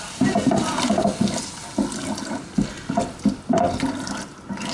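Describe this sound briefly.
Chopsticks stirring and tossing shrimp pasta with basil pesto in a frying pan: wet stirring noise with irregular clicks and knocks of the chopsticks against the pan.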